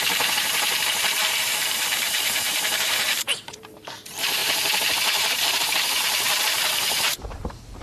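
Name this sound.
power drill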